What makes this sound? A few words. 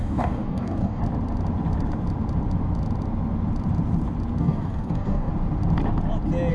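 diesel truck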